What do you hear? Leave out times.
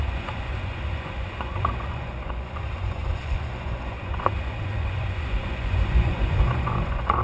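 Airflow buffeting a hang glider's keel-mounted camera in flight: a steady low wind rumble over the microphone, with the sail and rigging fluttering and rattling in short clicks.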